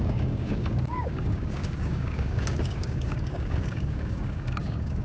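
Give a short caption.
A pickup truck's engine and road noise droning steadily, heard from inside the cab while driving.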